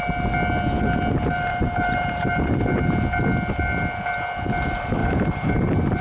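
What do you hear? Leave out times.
A Nagano Electric Railway 3500-series electric train approaches.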